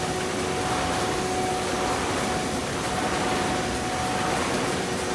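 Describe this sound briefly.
Keshenglong K6 flexo printer running in production: a loud, steady machine noise with two constant tones in it. The higher tone breaks off briefly a few times.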